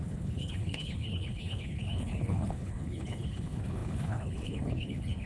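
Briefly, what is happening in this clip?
Outdoor ambience.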